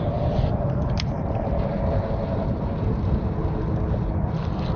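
Steady low wind rumble on the camera's microphone while fishing from a kayak, with a single sharp click about a second in.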